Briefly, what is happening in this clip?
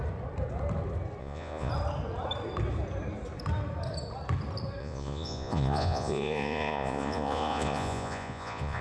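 A basketball game in an echoing gym: a ball bouncing on the hardwood court again and again, with players' footsteps and shouting voices.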